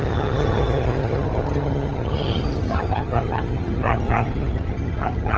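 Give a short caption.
Motorcycle engine running at a steady low note under wind rush.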